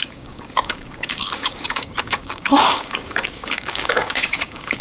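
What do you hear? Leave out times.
Close-miked mukbang eating: wet chewing, biting and smacking of seafood and noodles, a dense run of irregular crackling and clicking mouth sounds, sped up to one and a half times normal speed.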